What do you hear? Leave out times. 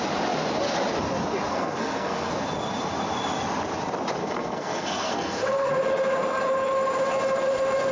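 Bernina Express train running, with the continuous rumble of the carriage and wheels heard from inside the carriage.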